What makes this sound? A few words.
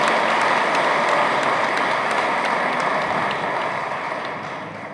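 applause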